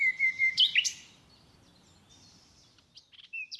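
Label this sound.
bird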